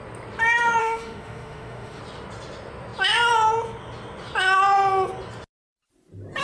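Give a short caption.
A cat meowing over and over.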